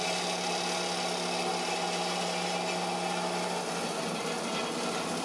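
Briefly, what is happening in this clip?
Metal-cutting circular saw running and cutting steadily through a clamped rectangular metal tube.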